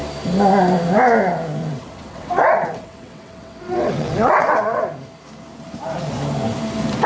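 German Shepherd puppy barking at an upright vacuum cleaner in several short, loud bouts, reacting to the machine as it lunges and bites at it. A steady hum from the running vacuum lies underneath.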